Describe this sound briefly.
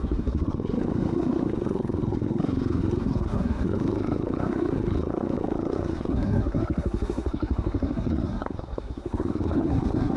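Suzuki DR-Z400SM supermoto's single-cylinder engine running under way, its revs rising and falling with the throttle.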